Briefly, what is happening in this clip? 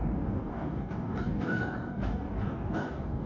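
A TGM4 diesel-hydraulic shunting locomotive's engine running loudly as it pushes hopper wagons past.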